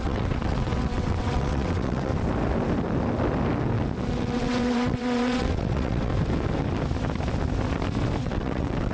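DJI F550 hexacopter's six brushless motors and propellers buzzing steadily in flight, with wind rushing over the onboard microphone. The motor hum swells into a clearer pitched tone for a second or two about halfway through.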